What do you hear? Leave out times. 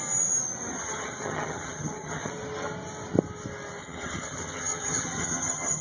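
Align T-Rex 500 electric radio-controlled helicopter in flight: a steady high-pitched whine from its motor and drivetrain that wavers slightly in pitch as it manoeuvres.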